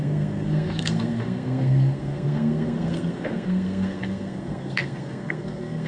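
A person chewing a mouthful of lasagna with pineapple chunks, with small wet clicks of the mouth, and a low closed-mouth hum of the voice under it.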